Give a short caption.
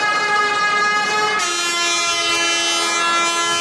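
Long, steady horn blasts in a large hall.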